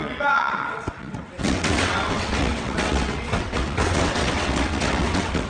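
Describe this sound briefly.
Repeated thuds and knocks of bodies and feet on foam training mats during a grappling drill, mixed with muffled, indistinct voices.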